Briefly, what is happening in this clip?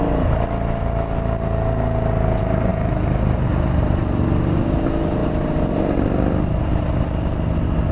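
Yamaha Bolt's air-cooled V-twin engine running under way on the road, its note rising and falling a few times with the throttle over a steady low rumble.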